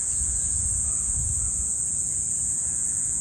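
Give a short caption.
Steady high-pitched chorus of insects, continuing unbroken. A few brief low rumbles come and go.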